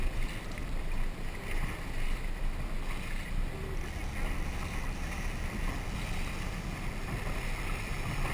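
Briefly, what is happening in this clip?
Outboard motor of a small rigid inflatable boat running under way, with water rushing along the hull.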